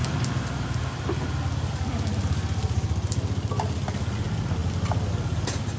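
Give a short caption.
Street-market background noise: a steady low rumble with a hissing haze and scattered sharp clicks and taps.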